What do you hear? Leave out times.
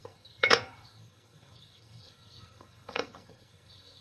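Metal plumbing fittings and a pipe wrench clinking and knocking as a loosened nut on a submersible pump's pipe is unscrewed and taken apart.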